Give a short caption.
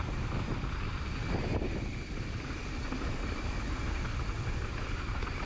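Devinci Troy mountain bike descending a dirt downhill trail: a steady rush of wind over the microphone mixed with tyre noise on dirt. Frequent knocks and rattles come from the bike over rough ground.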